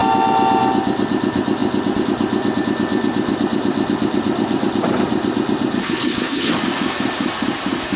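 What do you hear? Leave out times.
Semboku 5000 series electric commuter train at a station platform.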